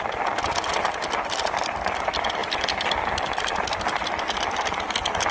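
Himiway Cruiser fat-tyre e-bike being ridden, giving a steady, rapid clicking rattle throughout.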